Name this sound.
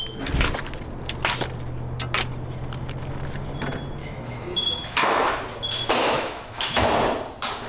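splitboard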